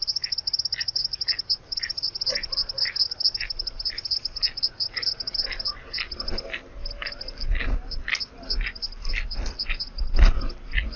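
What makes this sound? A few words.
insects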